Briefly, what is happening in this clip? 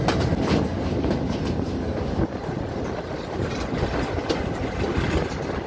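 Moving passenger train, heard up close beside its wheels.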